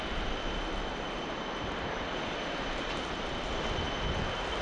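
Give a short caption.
Wind rushing and buffeting over a handheld action camera's microphone as a bungee jumper hangs and swings on the cord, with a few stronger low gusts. A faint steady high tone runs underneath.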